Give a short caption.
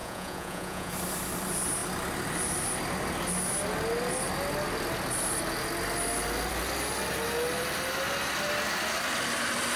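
Mercedes-Benz O405 city bus with a Volgren body pulling away. Its six-cylinder diesel engine runs steadily.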